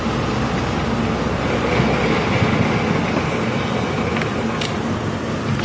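Steady low hum of a car driving slowly, heard from inside the cabin: engine and tyre noise, with a couple of faint clicks near the end.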